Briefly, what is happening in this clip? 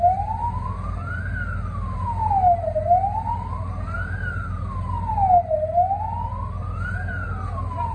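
Fire engine siren.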